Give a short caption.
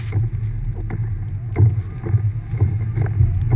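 A 1999 Subaru Forester's flat-four engine drones steadily as the car pushes through deep snow, with frequent knocks as it jolts along.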